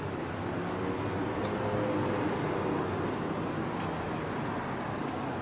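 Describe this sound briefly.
Urban street ambience dominated by road traffic.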